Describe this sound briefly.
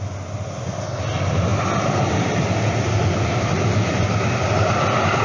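A light-rail train running past on the adjacent track.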